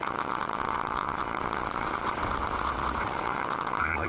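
HF radio receiver static: a steady hiss that switches on abruptly about a quarter second in, over the steady drone of the Beechcraft Bonanza's piston engine.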